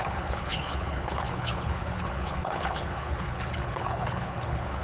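Tennis ball being hit back and forth in a rally: four sharp racket strikes, each about a second and a third after the last, with fainter ball bounces and shoe ticks between, over a steady low crowd hum.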